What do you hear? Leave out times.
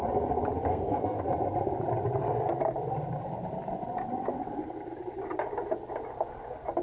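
Clicks, taps and rattles of hands and tools working among wires and terminals inside a heat pump's control panel.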